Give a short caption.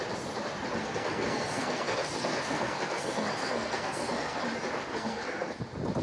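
Indian Railways passenger train running past close by.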